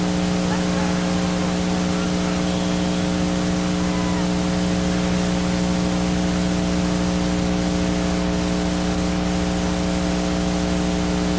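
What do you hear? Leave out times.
Steady electrical hum, a buzzy tone with several overtones, over a constant hiss.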